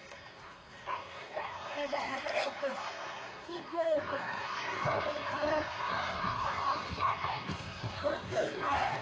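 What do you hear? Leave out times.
Basketball dribbling on a hardwood gym court under the steady talk of spectators in the stands.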